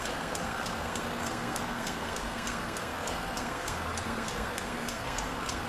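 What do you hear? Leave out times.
Mechanical laboratory stopclock ticking steadily and evenly, timing the run, with a faint steady hum underneath.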